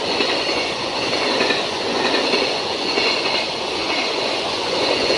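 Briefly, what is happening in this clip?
JR Freight container train passing at speed.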